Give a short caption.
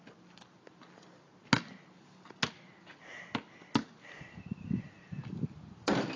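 Basketball bouncing on a concrete driveway and striking the hoop: about five sharp thuds at irregular intervals.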